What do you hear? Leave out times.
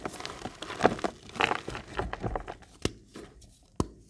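Reformed gym chalk blocks crushed and crumbled in bare hands: dry crunching and crackling with sharp snaps, in irregular bursts separated by short pauses between squeezes.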